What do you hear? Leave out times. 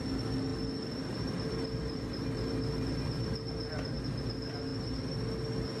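Okuma MILLAC 800VH 5-axis machining center powered up and running: a steady high-pitched whine over a mechanical hum.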